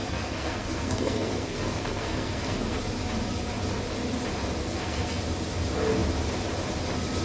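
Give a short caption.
1981 KONE elevator car travelling in its shaft: a steady low hum of the running drive.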